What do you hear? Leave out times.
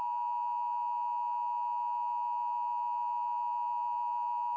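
Emergency Alert System tones played through a TV's speakers.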